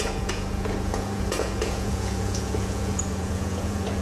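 Wooden spatula stirring chopped onions and cashews frying in ghee in a nonstick kadai, with several sharp knocks of the spatula against the pan in the first two seconds. After that the onions sizzle quietly with the spatula resting in the pan.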